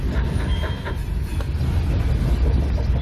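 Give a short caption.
Model trains running on the track: wheels clicking and rattling along the rails over a steady low rumble.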